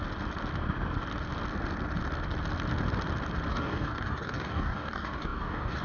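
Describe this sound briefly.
Motorcycle running steadily at road speed on a wet road, its engine mixed with wind and tyre noise.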